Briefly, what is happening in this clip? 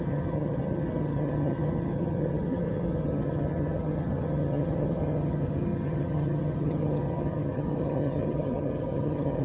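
Jet airliner engines and rushing air heard from inside the passenger cabin during the climb after takeoff: a loud, steady drone with several held humming tones.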